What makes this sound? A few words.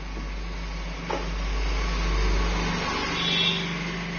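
background hum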